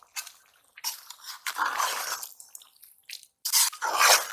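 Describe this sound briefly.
A plastic spice packet crinkling in several short bursts while it is handled and shaken, with scattered clicks and clinks of a steel spoon and pot.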